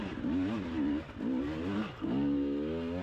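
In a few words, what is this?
motorcycle engine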